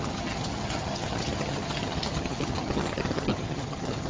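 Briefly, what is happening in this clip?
Steady rain falling on pavement and street, with a dense patter of fine raindrop ticks.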